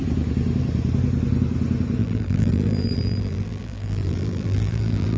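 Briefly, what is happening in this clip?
A loud, low mechanical rumble with a steady hum in it, swelling and fading.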